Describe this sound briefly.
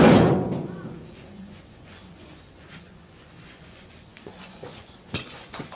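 Metal tools and tyre levers clinking and knocking on concrete while a motorcycle's front tyre is worked off its spoked rim.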